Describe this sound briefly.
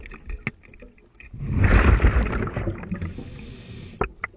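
Scuba diver breathing underwater.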